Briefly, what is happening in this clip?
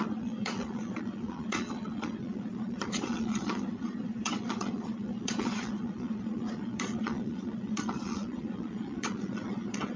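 A utensil stirring cooked sticky rice in a rice cooker's metal inner pot: irregular light clicks and taps against the pot, over a steady low hum.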